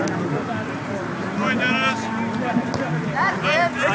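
A soccer ball kicked once with a sharp thump about three seconds in, as a corner kick is taken, among distant shouts from players and spectators on the field.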